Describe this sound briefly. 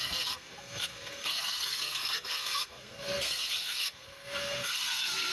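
Handheld electric angle grinder grinding a steel plate: a steady high grinding hiss over the motor's whine, which sags and recovers as the disc bites and eases. The sound breaks off abruptly and comes back many times in quick succession.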